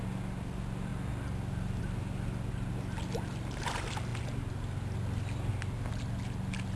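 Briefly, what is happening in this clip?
A hooked grass carp thrashing at the surface as it is brought to the landing net, splashing the water.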